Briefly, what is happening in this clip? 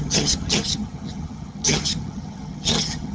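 Ferro rod struck against its striker to throw sparks onto tinder and light a small stick stove.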